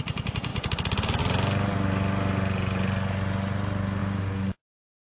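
Husqvarna self-propelled lawn mower's small petrol engine running just after starting: its firing beats speed up over the first two seconds and settle into a steady run. The sound cuts off suddenly near the end.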